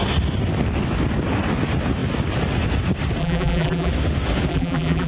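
Hurricane-force wind, gusting past 100 mph, blowing hard and buffeting the microphone in a loud, steady rush, with driving rain in it.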